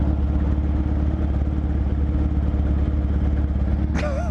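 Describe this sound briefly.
Motorcycle engine idling steadily with a deep, even rumble, close to the microphone.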